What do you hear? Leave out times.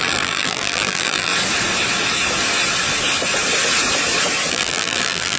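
A train hauled by the A1 Pacific steam locomotive Tornado, running at speed and heard from an open carriage window: a loud, steady rush of wind, wheel and rail noise, mixed with the engine's steam hiss.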